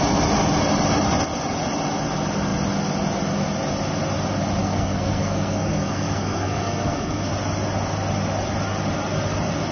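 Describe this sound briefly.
Diesel engines of Kubota combine harvesters running steadily under load as one tries to tow the other, bogged down in deep mud, out on a cable.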